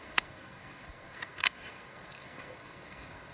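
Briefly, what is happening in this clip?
Folding knife blade shaving a peeled wooden stick to cut a V-notch.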